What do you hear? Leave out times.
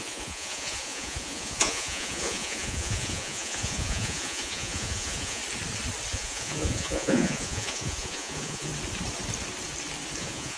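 Thin-sliced beef and vegetables sizzling steadily in a frying pan on a portable gas stove. A utensil clicks sharply against the pan a few times as the meat is turned.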